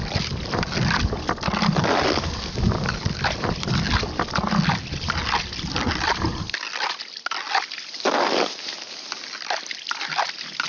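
Water sloshing and splashing in an ice-fishing hole, with knocks of handling, loud and full for about seven seconds; then it gives way to quieter scattered crunches and clicks.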